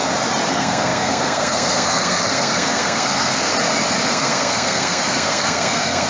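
Helicopter running on the ground with its rotors spinning: a steady, loud rush of engine and rotor noise that does not change.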